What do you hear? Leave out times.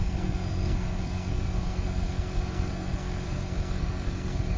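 Air compressor running steadily for spray painting: a machine hum holding several fixed tones over a low rumble, with an even hiss above.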